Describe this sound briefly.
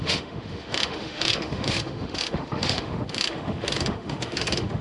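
Ratchet chain binder being cranked tight on a load chain.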